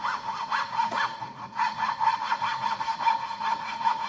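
Coping saw blade rasping back and forth through a thin board in quick, short strokes, about four a second, with a brief pause about one and a half seconds in. The blade is being turned on the spot within the kerf while it keeps cutting, the way to swing a coping saw round a tight corner without snapping the blade.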